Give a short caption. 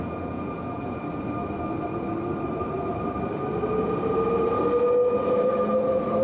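SNCF Z 26500 double-deck electric multiple unit (TER 2N NG) moving off: its traction motors whine, rising in pitch as it gathers speed, over the rumble of wheels on rail as the cars pass.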